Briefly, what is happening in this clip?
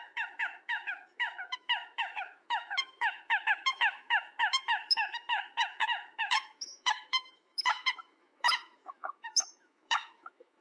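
Eurasian coot calls.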